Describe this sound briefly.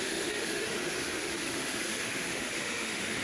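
Model SBB Be 6/8 Krokodil locomotive pulling a long train of open freight wagons along model railway track: its motor and the wagon wheels on the rails make a steady running noise.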